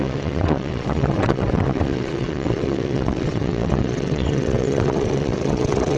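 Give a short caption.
A motorcycle's engine running while riding, under heavy wind noise on the microphone, with other street traffic around it.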